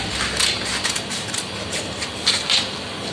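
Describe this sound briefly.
Scissors cutting through newspaper: an irregular run of short, crisp snips as the blades work along a curved pattern line.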